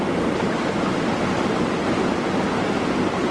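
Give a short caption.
Small forest stream running over mossy rocks.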